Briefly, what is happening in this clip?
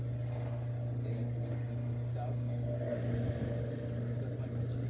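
Horizontal masticating juicer running with a steady low motor hum as produce is pushed down the chute and ground by the auger.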